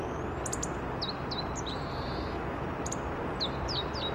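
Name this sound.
meadow bunting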